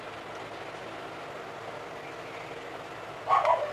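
A dog barks once near the end, a short bark over a low, steady background.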